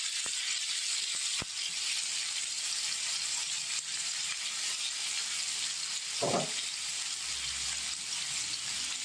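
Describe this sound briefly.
Sliced kepayang nuts and fermented fish frying in hot oil in a metal wok, a steady sizzle.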